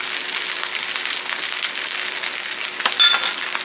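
Beef-bowl kimchi fried rice sizzling in a frying pan, a steady crackling hiss. There is a light clink about two and a half seconds in. Near the end comes a single hummed "mmm" that rises and falls as the dish is tasted.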